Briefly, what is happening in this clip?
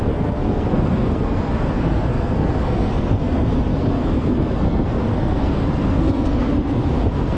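Steady tyre and wind noise of a car driving at highway speed, an even rushing sound with a low hum and no distinct events.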